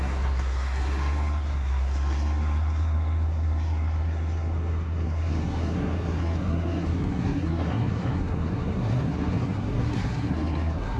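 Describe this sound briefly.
Leopard 1A5 tank driving over sandy ground, its MTU V10 multi-fuel diesel engine running with a steady deep drone.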